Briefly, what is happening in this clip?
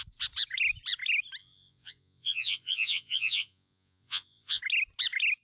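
Male sooty-headed bulbul (kutilang) singing.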